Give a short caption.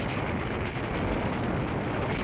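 Wind buffeting the microphone of a moving motorcycle, a steady dense rush with the bike's engine and road noise mixed in.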